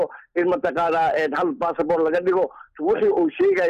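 Only speech: a man talking in Somali.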